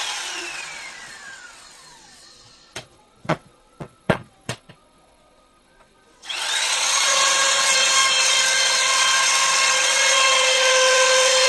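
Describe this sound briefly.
Compact electric trim router with a high, steady whine as it cuts along a rubberwood frame.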